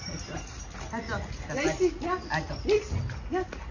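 A dog giving a quick run of short, high whines and yips, about eight in under three seconds, starting about a second in.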